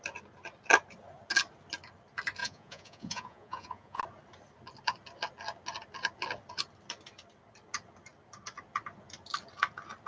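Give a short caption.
Screwdriver working the small screws of a hard drive while the drive and its circuit board are handled: a run of irregular light clicks and ticks.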